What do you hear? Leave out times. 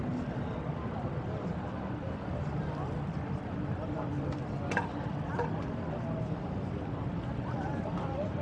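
Busy city street at an intersection: a steady bed of traffic noise from cars passing and waiting, mixed with the voices of pedestrians standing around.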